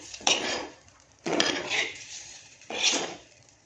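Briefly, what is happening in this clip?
A steel spoon scrapes and clinks against a clay pot as boiled eggs are turned in masala paste.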